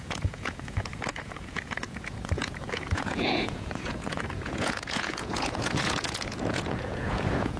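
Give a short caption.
Irregular crunching, rustling and crackling, made up of many short clicks and brief scrapes.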